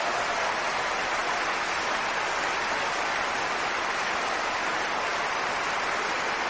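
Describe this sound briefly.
Large audience applauding.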